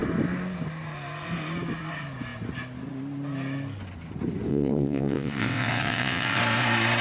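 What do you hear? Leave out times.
Rally car engines held at high revs as cars run a dirt stage.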